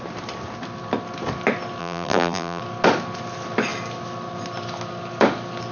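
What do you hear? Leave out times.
Kitchen work: irregular sharp knocks and clatter, about a dozen in all.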